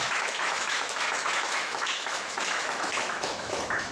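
Congregation applauding with many hands clapping, thinning out and fading near the end.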